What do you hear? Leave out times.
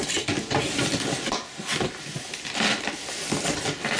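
Cardboard laptop box being handled and opened: irregular scrapes, taps and rustles of cardboard.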